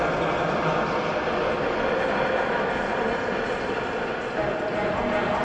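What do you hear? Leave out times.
Steady, dense ambient texture: a noise-like wash layered with faint sustained tones, played back as sound material for a slow ambient composition.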